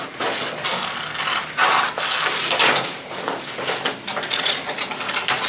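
Sheets of brown construction paper rustling and crinkling as they are handled, with scissors snipping through the paper. The sound comes as irregular bursts, the sharpest about two and a half seconds in.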